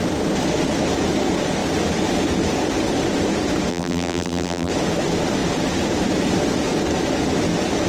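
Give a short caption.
Small forest stream pouring over rocks in a short cascade into a pool: a steady, unbroken rush of water, fullest in the low-middle range.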